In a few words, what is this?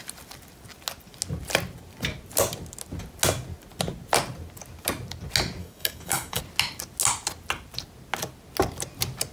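slime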